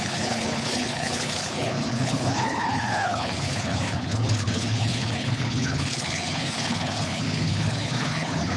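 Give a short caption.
Engines of demolition-derby pickup trucks running and revving in the arena, with voices mixed in.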